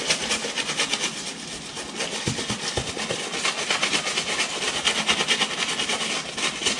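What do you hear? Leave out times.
Aerosol spray-paint can hissing as paint is sprayed through a metal stencil onto a wool bale, in long sprays broken by a few short pauses.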